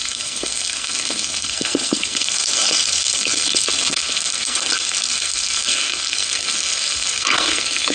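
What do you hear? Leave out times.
Lemongrass, galangal, kaffir lime leaves and chilies sizzling in hot oil in a wok, with a metal spatula clinking and scraping against the pan as they are stirred.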